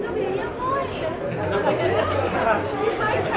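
Crowd chatter: many people talking over one another at once, growing busier about one and a half seconds in.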